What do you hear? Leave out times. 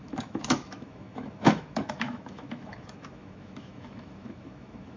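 Irregular small clicks and knocks of plastic chargers and cables being handled as a hand rummages in a drawer.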